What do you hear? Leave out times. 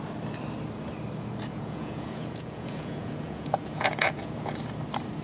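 Scattered sharp clicks and knocks of hand tools and parts as a small cover is refitted on a motorcycle, over a steady low hum.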